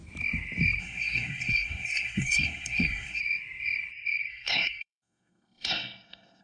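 A steady, high-pitched trill pulsing a little over twice a second, which cuts off suddenly about five seconds in. Two sharp clicks follow, the second just before fingers rest on a panel of wall light switches, which fits switches being flipped.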